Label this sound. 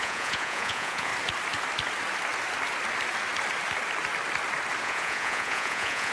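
audience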